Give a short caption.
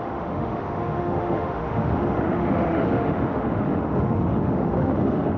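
Road and traffic noise from a car driving on a city street.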